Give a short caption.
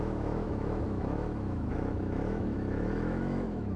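CFMoto 1000 ATV's V-twin engine revving up and down while the quad drifts and spins on ice, its pitch rising and falling repeatedly.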